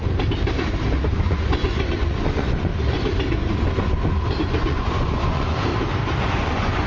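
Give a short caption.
Loaded freight tank cars rolling steadily past, a constant heavy rumble of steel wheels on rail with the clickety-clack of wheels over the rail joints.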